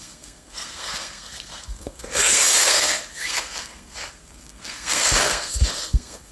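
Handling noise from a phone held close to the microphone: two short bursts of rustling, about two seconds in and again about four and a half seconds in, with a few soft bumps.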